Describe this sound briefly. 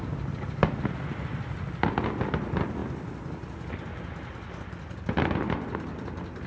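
Aerial fireworks shells bursting: a string of separate bangs.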